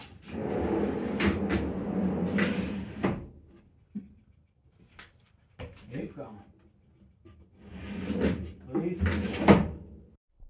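A large plywood drawer rolling on a heavy-duty steel drawer slide as it is pushed in, a rumble of about four seconds ending in a knock. A few small ticks follow, then a second push ending in a loud thump near the end. The drawer stops short of closing all the way because a spring in the slide's locking mechanism is jammed.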